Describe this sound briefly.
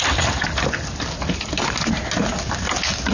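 Dry twigs and leaf litter crackling and snapping underfoot as goats and a walker move through brushy undergrowth, in many scattered short clicks.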